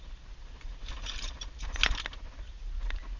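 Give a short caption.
Small metal objects clinking and jingling in a scatter of light clicks.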